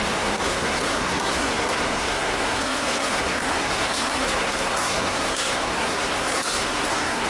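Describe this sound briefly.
Steady rain.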